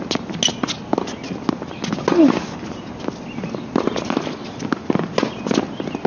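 Tennis rally on a hard court: sharp pops of racket strikes and ball bounces, mixed with shoe scuffs and footsteps. A short vocal grunt comes with a hit about two seconds in.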